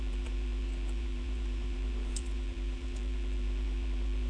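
Steady electrical mains hum picked up by the microphone, with a few faint key clicks as an address is typed.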